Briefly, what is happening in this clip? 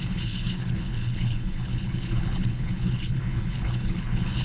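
Vehicle driving on a gravel dirt road: a steady rumble of engine and tyres.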